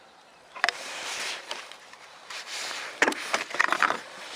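Handling noises: a sharp click about a second in, then rustling and a cluster of clicks, knocks and scrapes, as gear is handled and set down on wooden decking.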